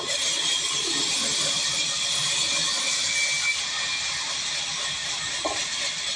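Large vertical band saw running and cutting through a wooden plank: a steady, loud hiss, with a couple of knocks of wood against the saw table.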